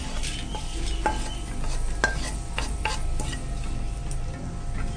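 Wooden spatula scraping fried neem flowers out of a nonstick pan onto a steel plate, with several sharp knocks of the spatula against the pan. The hot ghee is still sizzling.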